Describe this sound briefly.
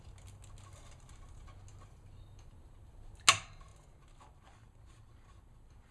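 A locking C-clamp is worked on a wooden frame.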